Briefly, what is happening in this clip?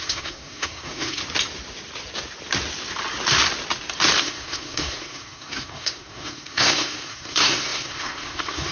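A machete hacking at wood and brush.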